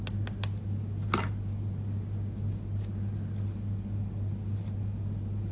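A few light clicks and taps of a card strip and plastic spoon against a plastic tub while excess embossing powder is shaken off, the sharpest about one and a half seconds in, then only faint ticks. A steady low electrical hum runs underneath.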